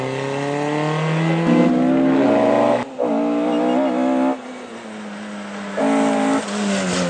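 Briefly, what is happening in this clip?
Historic rally cars, among them a Ford Escort Mk2 and an Opel Kadett, revving hard through the gears as they pass at racing speed one after another. The engine note climbs and drops repeatedly with the gear changes, and there are short breaks where one car's run gives way to the next.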